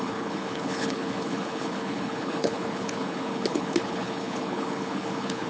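Plastic Lego bricks clicking as a small Lego puzzle box is handled and opened. There is a sharp click about two seconds in, then two small ticks and a louder click about a second later, over a steady low hum.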